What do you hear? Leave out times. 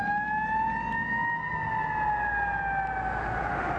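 Fire engine siren wailing.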